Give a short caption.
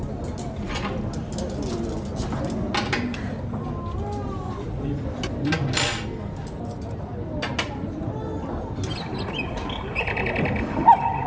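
Cutlery clinking now and then against a tabletop over quiet room sound.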